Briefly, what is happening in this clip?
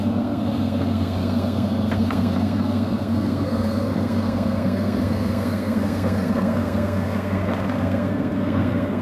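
Hyundai 215L crawler excavator digging: its diesel engine runs steadily under load, with a few sharp clanks.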